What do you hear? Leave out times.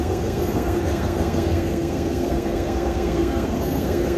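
Freight train of autorack cars rolling past: loud, continuous rumble of steel wheels on rail with a steady tone running over it.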